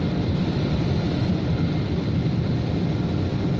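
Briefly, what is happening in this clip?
Mark VII Aquajet XT touchless car wash gantry running steadily as it passes the car: a constant rushing noise with a steady whine over it, heard from inside the car.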